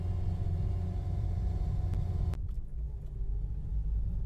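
UAZ off-road vehicle's engine labouring as it pulls up a steep mountain road, heard from inside the cabin as a heavy low rumble under a steady engine drone. About halfway through, the higher part of the engine sound drops away abruptly, leaving mostly the low rumble.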